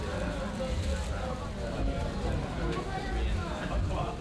masumoto - inside castle
inside one of the last traditional wooden japanese castles. footsteps and voices in the crowded narrow walk ways.
international city scapes - social ambiences and topographic field recordings